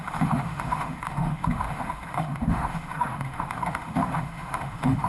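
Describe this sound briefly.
Water rushing and splashing along the hull of a six-person outrigger canoe under paddle, close to the microphone, with irregular louder splashes.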